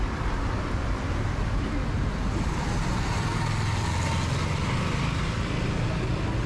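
Street traffic: cars and motorcycles running past, one vehicle swelling to the loudest point about halfway through before easing off.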